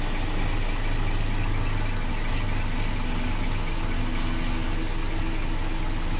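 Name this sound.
bus engine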